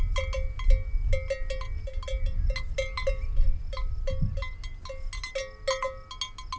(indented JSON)
{
  "title": "loading... - Hrose in the mountain",
  "date": "2021-05-23 14:32:00",
  "description": "A horse with a bell on its neck is eating grass up in the Balkan mountain while some flies keep it company. Recorded with a Zoom H6 with the X/Z microphone.",
  "latitude": "42.95",
  "longitude": "24.28",
  "altitude": "1171",
  "timezone": "Europe/Sofia"
}